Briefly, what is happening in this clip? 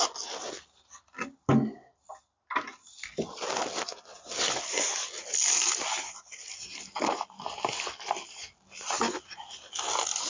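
Heavy paper sack of concrete mix being handled and opened: crinkling, rustling paper in irregular bursts.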